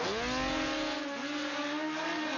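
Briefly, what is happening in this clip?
Race car engine under hard acceleration on a drag strip.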